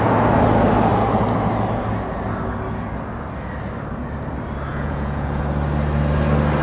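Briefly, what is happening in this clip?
Road traffic passing.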